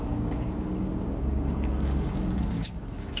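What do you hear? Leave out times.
A person chewing a large mouthful of bacon cheeseburger, with wet mouth sounds and a few sharp clicks, over a steady low rumble.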